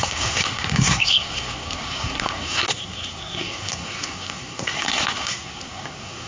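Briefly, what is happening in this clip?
Rustling and dull thumps of a woven plastic sack being handled, with a few sharp clicks.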